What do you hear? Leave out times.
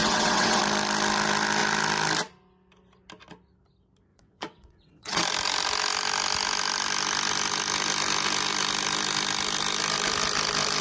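DeWalt DCF885 brushed impact driver hammering a large lag bolt into a pre-drilled 4x6 wood block, a dense, fast, even rattle of impacts.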